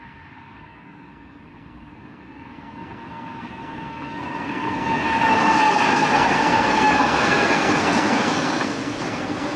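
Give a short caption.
BNSF diesel locomotive's multi-note air horn sounding a long blast, a short one and another long blast. Around it, a double-stack intermodal freight train rolls past with clattering and squealing wheels. The rumble of the next train builds from faint to loud as it approaches and passes.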